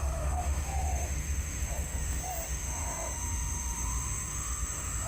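A dove cooing faintly in short groups of quick rising-and-falling notes, repeated several times. A steady high-pitched drone and a low rumble run underneath.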